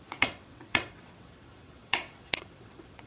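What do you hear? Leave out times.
Kitchen knife cutting through slices of white bread on a tray.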